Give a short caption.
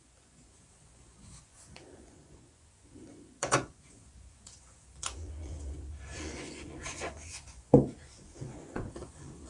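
Hands handling and fitting small laser-cut wooden parts on a model ship hull.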